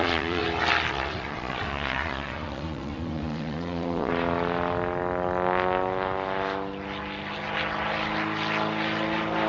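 Pitts Special aerobatic biplane's piston engine and propeller droning in continuous flight overhead. The pitch sags through the middle and climbs again toward the end, growing louder as it does.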